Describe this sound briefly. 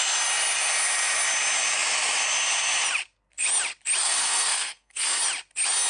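Milwaukee M18 2850 brushless impact driver spinning with no load.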